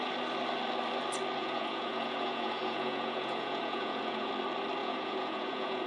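Metal ring fidget spinner spinning on its bearing while resting on a wooden desk: a steady, noisy whirring hum that holds an even level.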